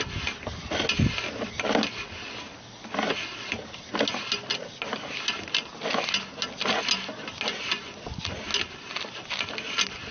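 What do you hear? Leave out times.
Irregular clicks, knocks and rattles of a sewer inspection camera's push cable being fed down the pipe.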